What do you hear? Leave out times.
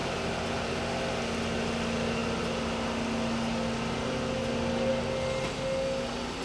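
Volvo EC 300E crawler excavator's diesel engine running under hydraulic load, its pitch stepping up and down as the boom and bucket dig and the machine swings.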